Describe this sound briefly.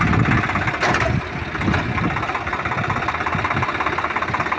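Swaraj 744 XT tractor's three-cylinder diesel engine running as the tractor rolls slowly.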